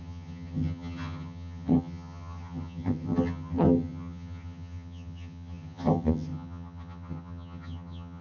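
Split firewood pieces knocking against each other and against a cast-iron wood stove as they are handled and stacked, a series of separate wooden knocks, the loudest about three and a half seconds in.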